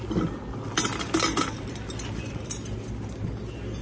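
Dry freeze-dried crumbles tipped from a metal tray through a stainless steel canning funnel into a glass jar. A few faint clinks and rattles come about a second in.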